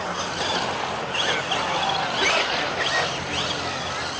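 Electric motor of a radio-controlled monster truck whining, its pitch rising and falling repeatedly as the throttle is worked.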